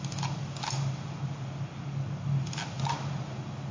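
Computer mouse clicking in two short runs, one right at the start and one a little under three seconds in, each a few quick small clicks ending in a sharper one, over a faint steady low hum.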